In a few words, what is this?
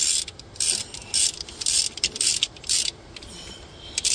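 ratchet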